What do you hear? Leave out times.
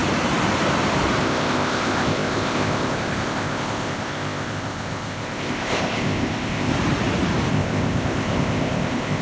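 Ocean surf.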